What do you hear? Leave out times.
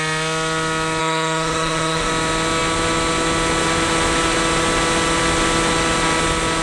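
Radio-controlled depron F-22 model jet's motor, heard from a camera riding on the model: a steady whine with wind rushing over the microphone.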